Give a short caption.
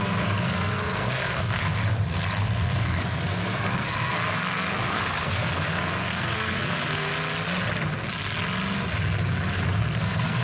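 Several demolition derby cars' engines revving hard, their pitches climbing and falling over one another, with a few sharp knocks.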